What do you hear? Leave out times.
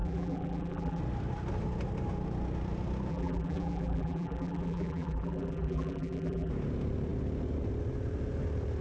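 Sodi RT8 rental kart's four-stroke engine heard onboard, running on track with its pitch slowly climbing along a straight.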